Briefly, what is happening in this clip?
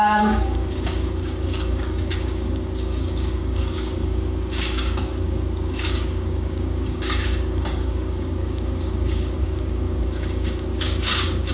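Light, scattered clinks of a metal spoon against a small glass bowl as oil is spooned over a chicken in a foil pan, over a steady low hum.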